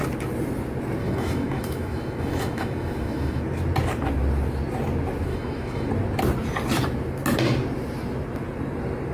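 Scissors cutting a strip of gingham fabric on a tabletop: a few quiet snips, with two sharper clicks later on, the second one the loudest.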